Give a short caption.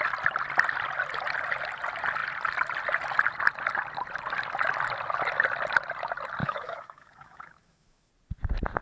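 Forest ambience with a steady high-pitched insect drone and scattered chirps.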